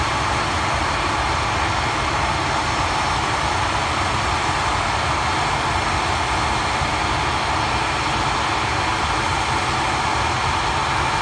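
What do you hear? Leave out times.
Jet airliner engines running at a steady, unchanging pitch, with faint whining tones over a heavy low rumble.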